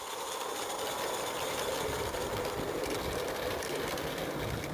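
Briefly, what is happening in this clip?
Small live-steam garden railway locomotives running on their track.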